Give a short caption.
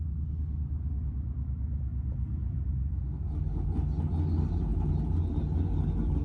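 Road and engine noise from a car driving on a street.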